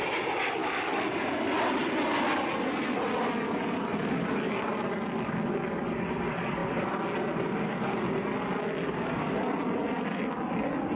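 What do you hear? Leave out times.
F-16V Viper fighter jet in flight: steady jet engine noise, its pitch gliding slowly.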